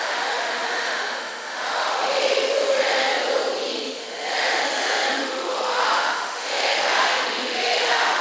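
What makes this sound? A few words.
group chanting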